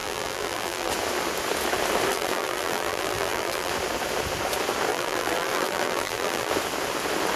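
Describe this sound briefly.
Steady rain falling, an even hiss, with occasional sharp taps of single drops close by.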